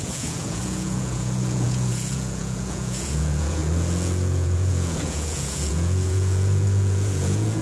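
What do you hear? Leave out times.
Yamaha 25DM two-stroke 25 hp outboard motor running under way on its first test run as a new engine, its note rising and falling a little, with wind and water rushing past the hull.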